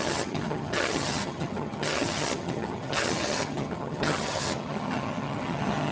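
Automatic bag packing machine running through its cycle: a steady mechanical clatter with a rushing noise that switches on and off about once a second, becoming more even near the end.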